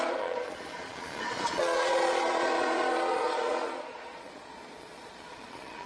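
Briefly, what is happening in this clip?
BNSF ES44DC diesel locomotive's air horn.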